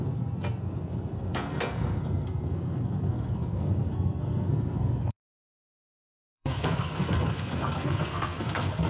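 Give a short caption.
Heavy hail and rain pelting down: a dense, steady hiss with sharp cracks of individual hailstones striking.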